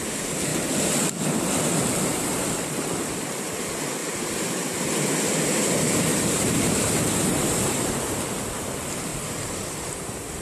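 Rough sea surf washing and breaking over rocks, swelling and easing, with wind on the microphone.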